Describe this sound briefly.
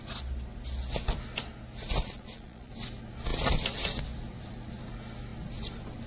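Cloth rustling as a blanket is handled and moved, in short irregular swishes over a low steady hum.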